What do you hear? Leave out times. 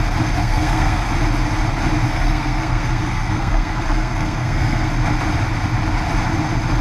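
Yamaha X-City scooter under way, its engine droning steadily under a loud rush of wind and tyre noise.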